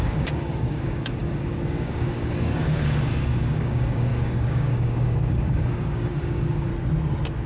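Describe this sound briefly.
Steady low rumble of a car's engine and tyres heard from inside the moving car, with a few faint ticks.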